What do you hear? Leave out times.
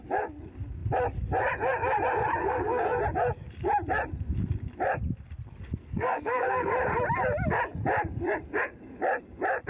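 A pack of street dogs barking at one another in a standoff: rapid, overlapping barks in long loud bouts.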